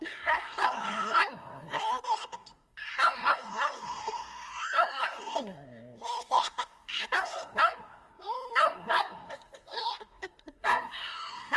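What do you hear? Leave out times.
Babies laughing in repeated giggling bursts that rise and fall in pitch; after about half way a different baby's louder laughter mixes with a small dog barking.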